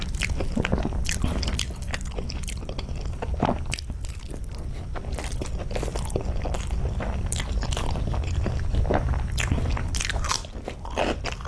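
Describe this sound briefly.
Close-miked eating: a person biting and chewing food, with frequent, irregular sharp crunches.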